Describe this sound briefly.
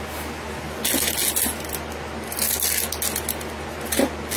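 Irregular bursts of rustling and crinkling, like packaging being rummaged through and handled, over a faint steady low hum.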